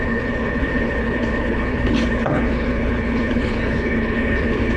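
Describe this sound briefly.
Radio-frequency skin-tightening machine running with a steady electrical hum and a faint high whine, while its handpiece is held against the skin.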